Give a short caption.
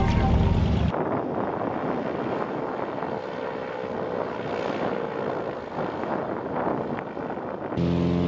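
Britten-Norman Islander's twin piston engines and propellers running on the runway: a steady drone with a stack of even pitched tones. The tone and loudness change abruptly a few times.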